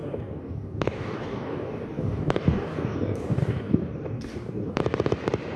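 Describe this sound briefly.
Fireworks going off: a steady run of bangs and crackling pops.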